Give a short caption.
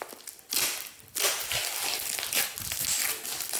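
Slime being squeezed and pressed by hand: irregular runs of sticky crackling and sharp clicking pops, with short pauses between handfuls.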